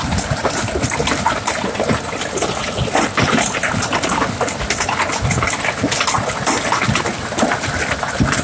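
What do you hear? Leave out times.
Hailstones striking hard surfaces in an irregular clatter of sharp hits over a steady hiss.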